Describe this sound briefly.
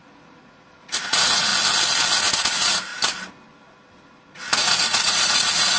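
Semi-automatic (MIG/MAG) welding arc feeding 1 mm copper-coated SV08G2S wire, burning in two runs.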